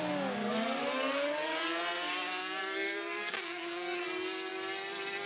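Two superbike inline-four engines, a BMW S1000RR and a Suzuki GSX-R1000, accelerating hard in a drag race. Their note climbs steadily in pitch as they pull through the gears, dropping once early on and again abruptly near the end as they shift up.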